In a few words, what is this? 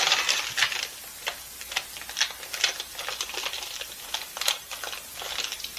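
rustling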